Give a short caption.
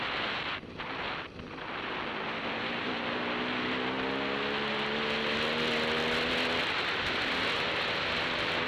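Heavy wind noise over a helmet-mounted camera on a moving dirt bike, with the bike's engine note underneath.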